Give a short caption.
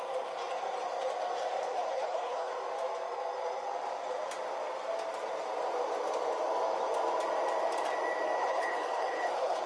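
MTH Proto-Sound 3 O-gauge PCC streetcar models running around a three-rail loop, a steady running noise with faint clicks.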